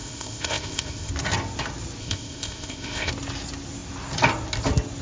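Metal grill tongs clicking and scraping against the cooker's grate and the crab leg shells as the legs are turned, in irregular short clicks, over a faint steady hum.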